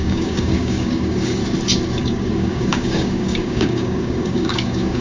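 People eating chicken and rice by hand: soft chewing and mouth sounds with a few scattered light clicks and rustles of fingers on the plastic sheet, over a steady low hum.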